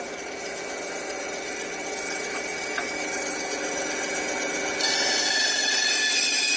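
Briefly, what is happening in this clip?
Ryobi TBS-80 benchtop band saw running with a steady whine, its blade cutting through wooden boards.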